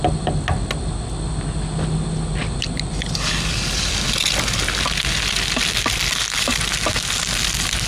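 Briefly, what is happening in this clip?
Butter frying in a pan on a camp stove: a soft sizzle with small crackles.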